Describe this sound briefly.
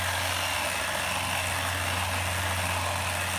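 Poulan electric chainsaw cutting into a dead oak trunk: after a low hum.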